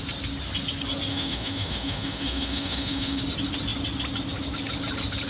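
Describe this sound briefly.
Steady, high-pitched chorus of insects, with a low rumble underneath.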